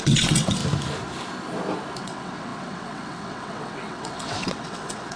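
Handling a shrink-wrapped hockey card box with a box cutter. There is a knock about half a second in, then scattered light clicks and crinkles from the plastic wrap.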